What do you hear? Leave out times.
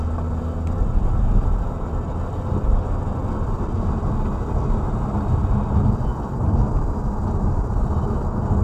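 Steady low rumble of a car's tyres and engine at about 70–85 km/h on a partly wet road, heard from inside the cabin.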